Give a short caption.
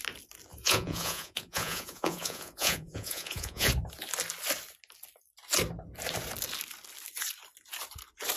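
Hands kneading, squeezing and stretching a large lump of glossy slime: wet squishing broken by many sharp, irregular clicks and pops.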